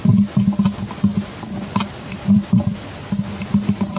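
Baby macaque suckling at its mother's nipple: an irregular run of short, soft, wet sucking clicks, about three or four a second.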